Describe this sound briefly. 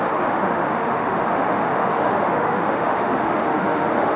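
Steady rushing background noise in an open field, with small birds chirping briefly now and then.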